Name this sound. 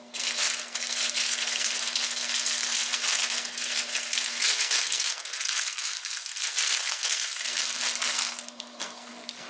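plastic packaging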